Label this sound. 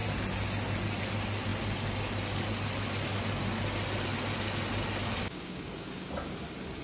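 cooking pan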